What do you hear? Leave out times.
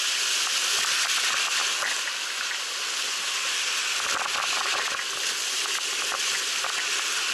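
Shallow whitewater rapids rushing over rocks close around a canoe.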